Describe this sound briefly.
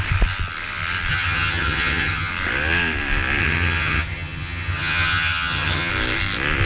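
Motocross dirt bike engine heard from a camera mounted on the bike, revving up and falling back again and again as the rider works the throttle and gears around the track.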